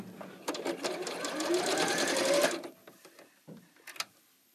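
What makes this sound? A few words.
sewing machine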